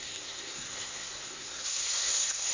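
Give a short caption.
Sliced onions sizzling in hot oil in an aluminium kadai while a metal slotted spatula stirs them.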